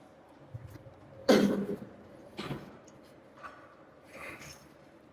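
Short breathy sounds from a man, like hard exhales or throat clearing, three times; the loudest is about one and a half seconds in.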